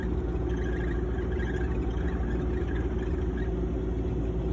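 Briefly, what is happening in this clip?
Excavator's diesel engine running steadily and loud.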